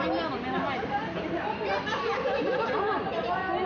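Many people talking at once: a steady hubbub of overlapping, indistinct voices.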